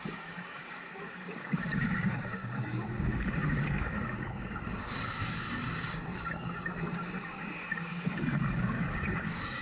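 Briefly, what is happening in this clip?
Scuba diver breathing through a regulator underwater. Each breath is a short hiss on the inhale.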